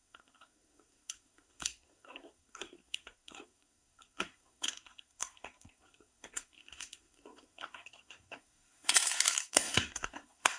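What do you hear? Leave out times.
LEGO bricks and Technic pins, axles and a gear being snapped and pressed together by hand, a run of sharp plastic clicks, with several longer bursts of rattling from loose plastic parts being handled.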